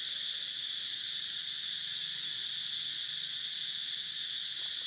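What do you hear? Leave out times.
Steady high-pitched drone of an insect chorus, unbroken and unchanging in level.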